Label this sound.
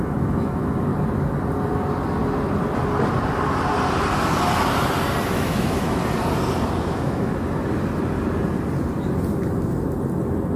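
outdoor ambience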